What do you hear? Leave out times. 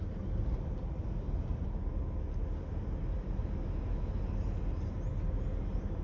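Car driving with a rear window open: steady wind and road noise rumbling through the cabin, with a faint steady hum.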